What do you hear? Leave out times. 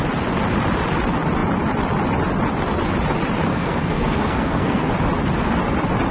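Steady wind buffeting the microphone over the running noise of a passenger train moving along the track, heard from an open carriage window.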